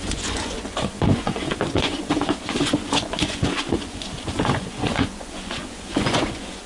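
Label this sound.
rustling bags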